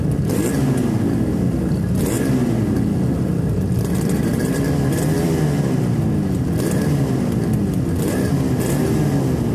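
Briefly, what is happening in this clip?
Two Yamaha RD350 two-stroke parallel-twin motorcycle engines running together: one high-torque and one low-torque version.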